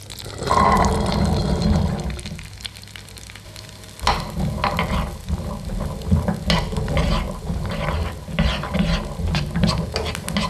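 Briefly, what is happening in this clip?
Corn kernels frying in a nonstick pan with a steady sizzle, stirred and pushed about by a wooden spatula that makes frequent clicks and scrapes.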